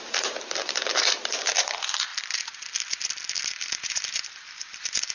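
Plastic dodecahedron-shaped twisty puzzle being turned by hand: quick, irregular clicking and clacking of its pieces. The clicks are louder for the first two seconds, then fainter.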